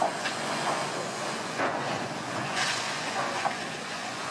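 A large ship's steel hull grinding and scraping up the beach as it is run aground for scrapping: a steady rushing noise with a few short crunches through it.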